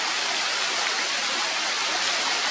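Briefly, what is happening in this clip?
Steady rain falling on forest leaves, an even hiss with no single drops standing out.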